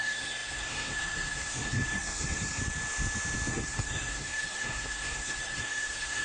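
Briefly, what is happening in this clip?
Handheld hair dryer running on its low setting: a steady high motor whine over the rush of air, with irregular low rumbles.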